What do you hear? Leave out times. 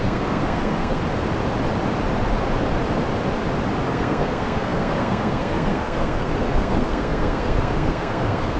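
Wind blowing on a GoPro's microphone over the wash of distant surf.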